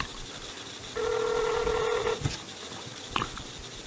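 Telephone ringback tone heard from a phone held up to the microphone: one steady ring just over a second long, with a few sharp clicks around it. The line is ringing while the call waits to be answered.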